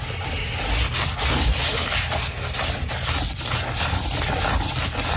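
A rag scrubbing a foam-soaked rubber lawn mower tire, in a run of quick, irregular rubbing strokes.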